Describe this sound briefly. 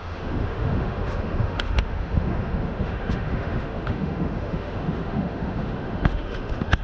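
Wind rumbling on the chest-mounted camera's microphone.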